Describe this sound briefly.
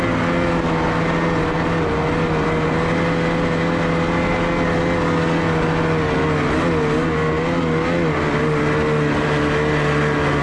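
Snowmobile engine running steadily under way along a snowy trail, its pitch wavering slightly.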